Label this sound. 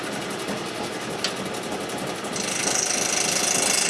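wood lathe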